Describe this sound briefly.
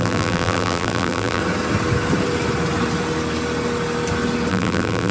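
Small outboard motor pushing an open boat along at a steady cruise.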